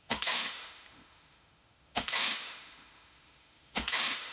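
.25 caliber Taipan Veteran II Tactical PCP air rifle firing three shots about two seconds apart, each a sharp report that dies away over about a second.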